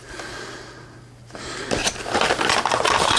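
Packaging and plastic items being handled on a desk: faint at first, then from about halfway a busy run of rustles and small plastic clicks.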